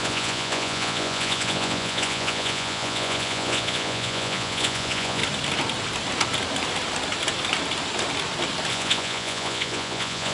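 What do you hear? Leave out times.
Heavy rain falling steadily: an even hiss with a dense patter of individual drops.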